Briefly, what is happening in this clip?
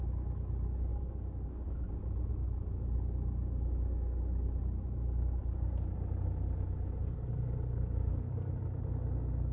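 Semi truck's diesel engine running as the truck rolls at low speed, heard from inside the cab.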